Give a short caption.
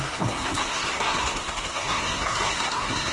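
Long-handled metal concrete edger being drawn along the edge of a freshly poured concrete sidewalk, a continuous scraping hiss of the blade on the wet concrete.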